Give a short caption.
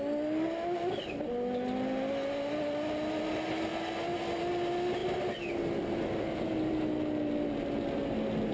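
Heavily modified turbocharged Audi S2 drag car heard from inside the cabin. The engine is blipped up and down.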